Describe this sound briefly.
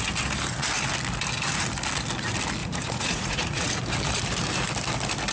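Clear plastic bag crinkling as grey plastic model-kit sprues are handled inside it and pulled out, with many sharp clicks of the plastic parts knocking together.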